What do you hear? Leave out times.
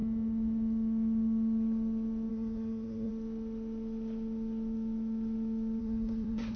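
Hydraulic waste compactor running with a steady hum.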